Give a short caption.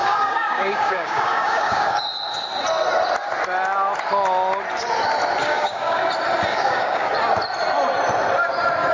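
Basketball game sound in a large gym: a ball dribbled on the hardwood floor over a steady mix of players' and spectators' voices, echoing in the hall.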